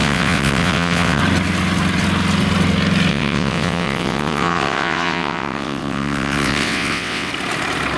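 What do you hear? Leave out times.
Bücker 133 Jungmeister biplane's propeller engine running steadily as it taxis.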